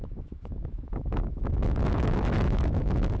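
Wind buffeting the camera's microphone, a constant low rumble that swells into a strong gust in the middle.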